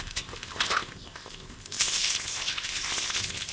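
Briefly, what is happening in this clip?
Water trickling and splashing, with many small clicks and knocks.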